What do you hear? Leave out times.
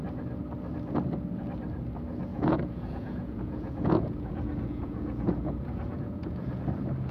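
Inside a Mercedes car in heavy rain: the engine runs steadily under a hiss of rain and tyres in standing water.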